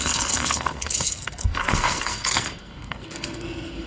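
Metal chain fish stringer jangling, its snap clips clinking, as fish are unclipped from it, with two dull thumps about two seconds in; the clinking stops just before three seconds.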